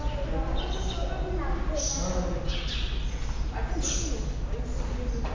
L-Mnajdra temple, Malta - sparrows under tent
L-Mnajdra temple, Malta, the place is covered by a big tent, which protects not only the temple against erosion, but also gives shelter to many sparrows.
(SD702, DPA4060)
Qrendi, Malta